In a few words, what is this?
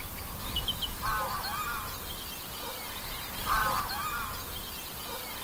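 bird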